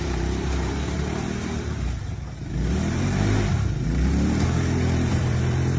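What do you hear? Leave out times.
ATV (quad bike) engine running under way, its pitch rising, holding and falling again as the throttle is opened and eased off.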